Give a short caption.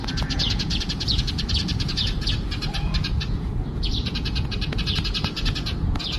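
Tabby cat meowing a few times.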